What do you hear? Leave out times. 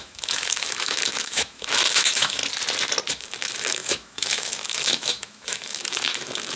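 Clear slime packed with plastic beads being squeezed and pressed by hand.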